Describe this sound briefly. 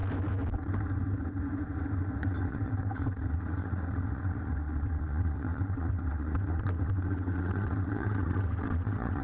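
Engine of an off-road vehicle running steadily as it drives over a rough dirt track, with scattered knocks and rattles.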